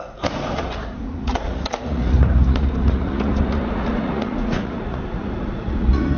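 Clacks and knocks as a glass door's metal push bar is hit and the door swings open, followed by loud outdoor noise with wind rumbling on the microphone and a steady low hum.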